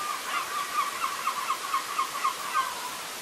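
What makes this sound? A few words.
bird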